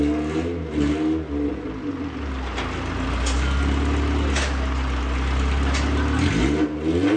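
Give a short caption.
A car engine revved in quick repeated blips.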